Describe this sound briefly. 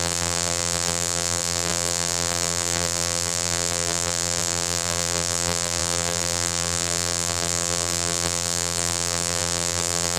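An engine idling steadily: a constant low hum with a steady hiss above it, never changing in speed.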